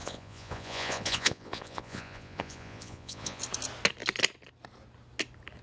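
Handling noise from a plastic toy train set: a rapid run of clicks, taps and scrapes that stops about four seconds in, then one more click near the end, over a steady low hum.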